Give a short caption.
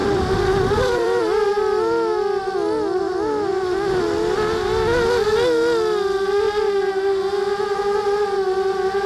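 A small FPV quadcopter's brushless motors and propellers whining as heard from its onboard camera: several close tones that beat against each other and rise and fall with the throttle.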